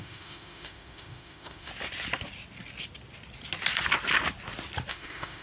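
Picture book page being turned by hand: a few short paper rustles and crinkles, the loudest about three and a half seconds in.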